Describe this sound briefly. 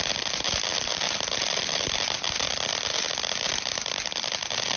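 Ground fountain firework hissing as it sprays sparks.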